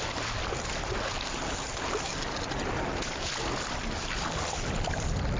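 Sea surf: waves washing and sloshing with water splashing, an even rushing noise throughout.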